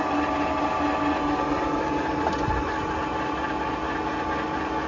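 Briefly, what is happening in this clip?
Aciera F3 milling machine running, its motor giving a steady hum.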